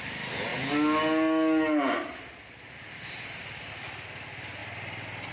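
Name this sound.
cow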